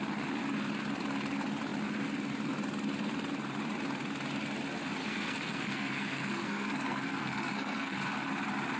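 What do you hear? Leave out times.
Aérospatiale AS 350 Écureuil helicopter's turbine and main rotor running steadily, close to the ground during landing: a loud, even low hum over a turbine hiss.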